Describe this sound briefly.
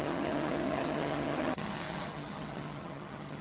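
Fire apparatus running loud as it pulls out of the station bay on a call.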